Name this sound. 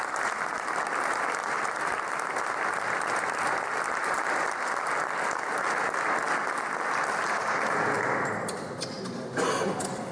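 applause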